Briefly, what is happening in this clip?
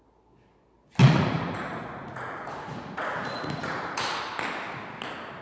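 A table tennis rally.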